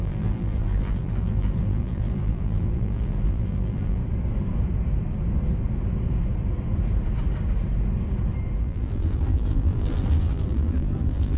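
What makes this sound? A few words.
high-speed train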